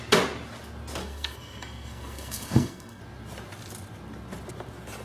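Plastic air filter housing from a BMW 128i being lifted out and handled: a few knocks and scrapes of hard plastic, the loudest about half a second in and again about two and a half seconds in.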